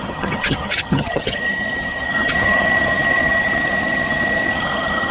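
A few light clicks of handling, then a hot-air rework gun's fan blowing steadily with a thin high whine, as the gun heats a CH341 USB chip on an Arduino Uno board to desolder it.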